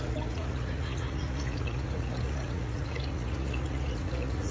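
Aquarium filter running: water steadily pouring and trickling into the tank over a low, constant hum.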